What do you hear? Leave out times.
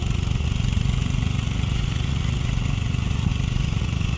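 Ecomax 12 hp walk-behind rotary tiller's engine running steadily under load as its tines till grassy soil.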